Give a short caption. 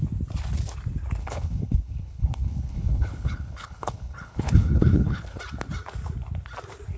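Footsteps through dry grass and brush, with twigs snapping and branches brushing past.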